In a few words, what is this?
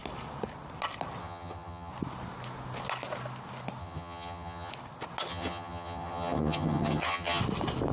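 softball bat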